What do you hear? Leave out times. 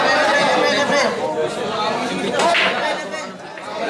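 Steady crowd chatter from onlookers around a pool table.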